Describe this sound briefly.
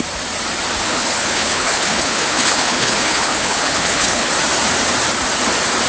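Waterfall of about 40 feet pouring onto rocks and a pool, heard close.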